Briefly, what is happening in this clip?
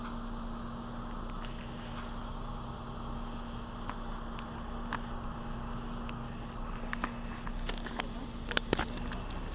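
Mercedes-Benz Citaro C2 city bus standing with its engine idling.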